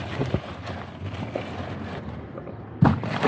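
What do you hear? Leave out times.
Irregular rustling and clattering of litter being picked up and handled, with short knocks and crinkles coming in uneven bursts.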